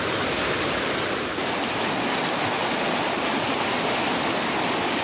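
Steady rush of a shallow rocky forest stream, white water tumbling over mossy boulders.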